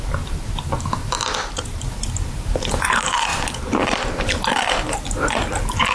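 Close-miked chewing of raw sturgeon spine cartilage: a gristly, crunchy chew like pork cartilage, in irregular clusters of crisp crunches.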